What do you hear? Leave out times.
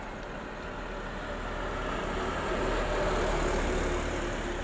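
Road traffic passing close by.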